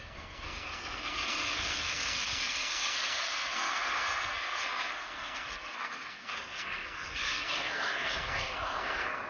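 Model jet's turbine engine as the plane passes overhead: a loud, dense rush and whine that swells about half a second in, with the pitch sweeping as it flies by, and fades near the end.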